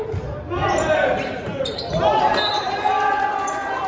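Volleyball players shouting and calling during a rally in an echoing gymnasium, with a few dull thuds of the ball being played.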